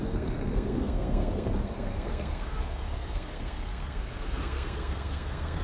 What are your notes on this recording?
soundmap: cologne/ nrw, strassenecke morgens, fahrzeuge, kinderwagen, fahrräder, kinder und mütter, project: social ambiences/ listen to the people - in & outdoor nearfield recordings